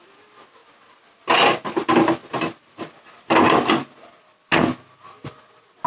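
Handling noise from tidying a bathroom counter: a few short clatters and rustles about one and a half seconds in and again around three and a half seconds, with a sharper knock near five seconds and a brief rustle at the end as a towel is handled.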